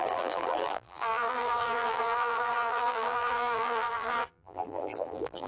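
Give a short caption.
Flies buzzing.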